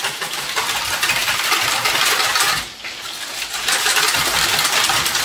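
Wire whisk beating a thin liquid marinade in a stainless steel bowl. It makes a rapid, continuous metallic scraping and clicking, in two bouts with a short break about two and a half seconds in.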